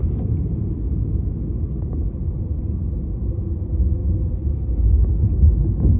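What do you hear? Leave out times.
Steady low road rumble of a car driving through city streets, heard from inside the car's cabin.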